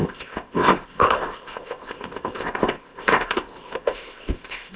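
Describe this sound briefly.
Wires and plastic connectors being handled and tucked into place: irregular rustling and crinkling with scattered small clicks, no steady sound.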